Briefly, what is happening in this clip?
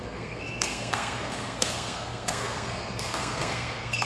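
Badminton hall ambience between rallies: scattered sharp racket-on-shuttlecock hits and a few short shoe squeaks from neighbouring courts, over a steady low hum.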